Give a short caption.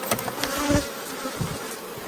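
Honeybees buzzing steadily around an open hive.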